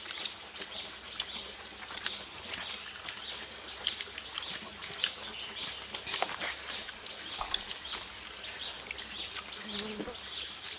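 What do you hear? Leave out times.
People eating with their hands: close chewing and lip-smacking with many small clicks, over a steady trickle of running water.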